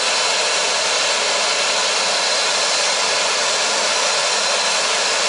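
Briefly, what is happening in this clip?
Dornier 328JET's Pratt & Whitney Canada PW306B turbofan spooling up during engine start: a steady loud rushing jet noise.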